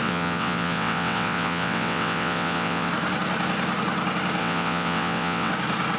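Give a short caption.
2000 Honda Magna's 750 cc V-four engine idling steadily through aftermarket exhaust pipes.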